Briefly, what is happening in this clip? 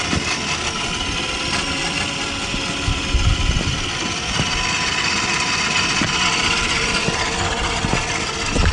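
Beier USM-RC-3 sound module on an RC truck playing a simulated truck engine sound through its small speaker, running steadily and swelling louder a few times.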